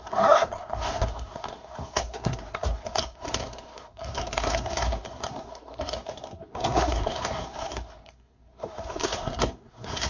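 Makeup products and their packaging being handled: irregular rustling with quick clusters of small clicks and taps, in bursts with short pauses between them.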